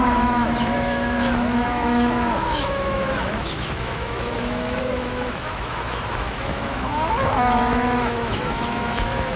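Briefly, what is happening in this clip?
Cattle lowing.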